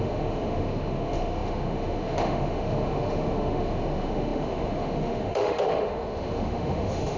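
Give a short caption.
A steady low rumble of background noise, with a few sharp knocks on top.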